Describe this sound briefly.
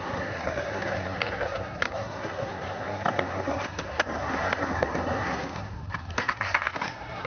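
Skateboard wheels rolling on a concrete bowl, the rolling rush swelling and fading as the rider carves up and down the walls. Sharp clacks come through at several points.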